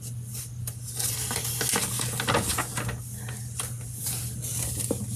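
Pages of a large picture book being turned and handled: soft paper rustling and light taps, with one sharper click about two seconds in, over a faint steady hum.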